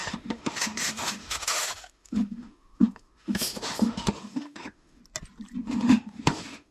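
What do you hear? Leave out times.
Metal utensils clinking and scraping against pots and dishes, in irregular knocks and short rubbing strokes.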